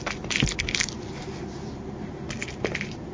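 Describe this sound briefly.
A house cat moving about on a carpeted floor.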